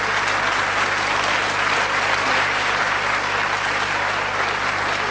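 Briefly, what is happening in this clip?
Audience applauding steadily, with a low steady hum underneath.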